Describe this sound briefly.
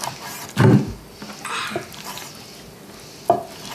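Knife chopping through cooked elk tongue onto a wooden cutting board: a few separate knocks.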